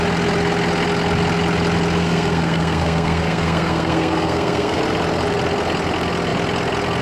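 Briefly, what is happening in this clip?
6.0-litre V8 turbo diesel of a 2003 Ford F250 Super Duty pickup idling steadily.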